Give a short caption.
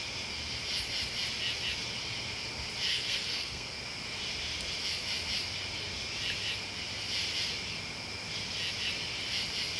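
Crickets and other night insects calling together.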